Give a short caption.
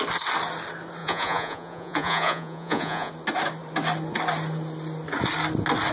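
A rake scraping old bedding and litter out of a chicken coop's nest box, in a run of short scratchy strokes with occasional sharp knocks of the tool.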